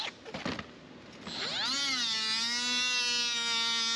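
Small electric power tool used to cut open a plastic blister pack. It stops briefly with a few clicks, then spins back up with a rising whine and runs steadily at a fixed pitch.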